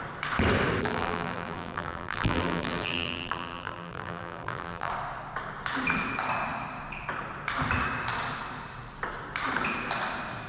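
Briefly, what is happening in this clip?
Table tennis rally between heavy topspin drives and long-range backspin chops made with long-pimpled rubber (Curl P4).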